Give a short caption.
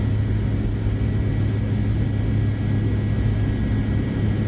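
Inside the cabin of a McDonnell Douglas MD-88, its rear-mounted Pratt & Whitney JT8D turbofan runs at taxi power: a steady low hum with a thin high whine over it. The plane is taxiing on one engine, the left.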